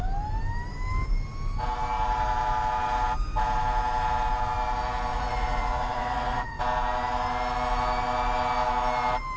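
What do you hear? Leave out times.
Fire engine siren wailing up and down, heard from inside the cab, with more than one wail overlapping at times.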